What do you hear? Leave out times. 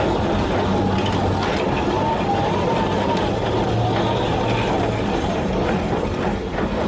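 Giraffe Tools wall-mounted pressure-washer hose reel paying out its hose: the drum turns with a steady rattling rumble as the hose is drawn through the guide.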